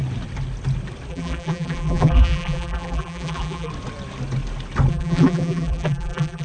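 Wind buffeting the microphone and water slapping and gurgling against the hull of a small Weta trimaran sailing slowly, with a few short knocks. A faint steady whistle runs for a few seconds midway.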